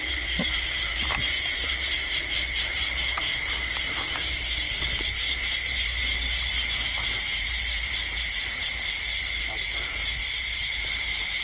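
Steady chorus of crickets and other insects: a continuous high-pitched chirring with a fast, even pulsing. A faint low hum sits underneath, and there is a faint click about one and a half seconds in.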